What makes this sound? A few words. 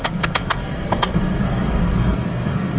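plaster mold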